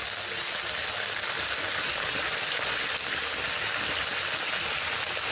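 A steady stream of water pouring and splashing into a wok of hot chili oil and dried chilies, an even hiss without a break.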